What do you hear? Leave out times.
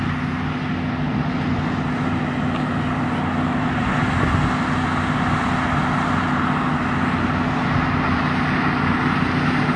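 Claas combine harvester running as it cuts rapeseed: a steady engine and machinery drone with a low hum, growing gradually louder as the machine comes closer.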